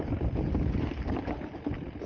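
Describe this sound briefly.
Mountain bike tyres rolling fast over a trail of dry fallen leaves: a continuous crackling rustle dotted with many small clicks and knocks.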